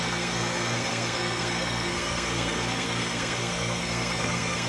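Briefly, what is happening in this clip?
Snowflake bingsu machine running, its motor turning a block of milk ice against the blade with a steady whir and a low pulsing hum as the shavings fall.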